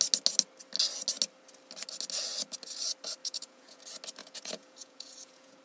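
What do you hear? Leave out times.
Sped-up scraping of a plastic card spreading acrylic paint across illustration board.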